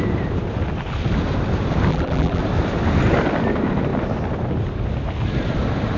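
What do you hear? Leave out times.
Wind noise from the airflow of a paraglider in flight, rushing over the camera's microphone.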